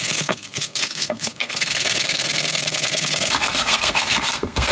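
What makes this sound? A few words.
sandpaper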